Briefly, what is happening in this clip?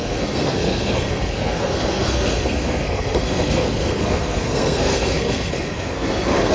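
Freight train's tank cars and covered hoppers rolling past close by: steel wheels clacking over the rail joints under a steady rumble, swelling now and then as a truck passes.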